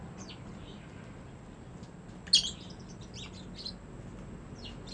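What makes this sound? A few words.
lovebird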